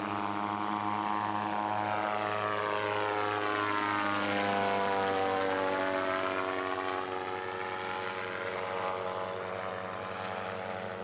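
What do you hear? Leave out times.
Volkswagen air-cooled flat-four-powered gyrocopter engine and propeller droning as the gyros fly overhead.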